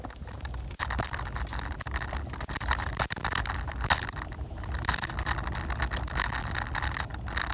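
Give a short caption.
Scooter riding over rough pavement: a steady low rumble of wheels on the road, with constant rattling and clicking as the frame, which has no suspension, jolts over the surface.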